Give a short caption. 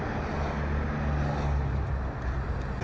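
Procession traffic passing on a freeway: steady tyre and engine noise from cars and police motorcycles, with a low engine hum.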